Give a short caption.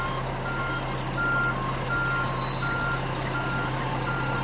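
Aerial ladder fire truck backing up.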